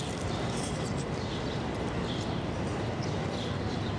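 Loud, steady city street noise: a continuous rumble and hiss with no distinct single event standing out.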